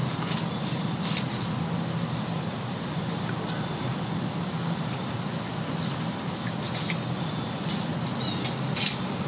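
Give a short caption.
A steady, high-pitched chorus of night-singing insects such as crickets, trilling without a break, with a few faint scattered clicks over it.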